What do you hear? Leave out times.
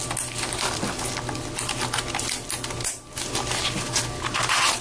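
Scattered clicks and clinks of steel surgical instruments being handled and fitted against a plastic bone model.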